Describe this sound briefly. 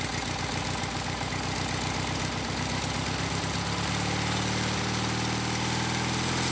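A small engine-like motor running steadily with a fast, even pulse, working under load as the toy tractor pulls the loaded miniature truck.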